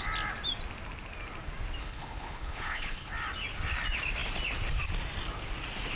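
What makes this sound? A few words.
crow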